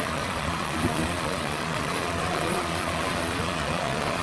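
Model passenger train running past on the layout: a steady rolling noise of its wheels on the track.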